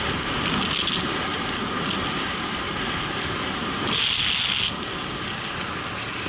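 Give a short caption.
Skis sliding and scraping over packed snow, with wind rushing over a helmet-mounted camera.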